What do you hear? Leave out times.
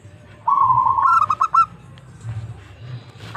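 Zebra dove (perkutut) cooing.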